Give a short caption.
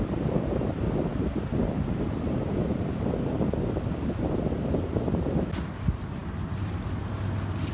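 Wind buffeting the microphone over the steady rush of ocean surf breaking on a flat beach.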